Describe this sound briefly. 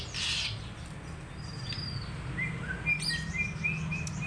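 Caged pied starling (jalak suren) calling.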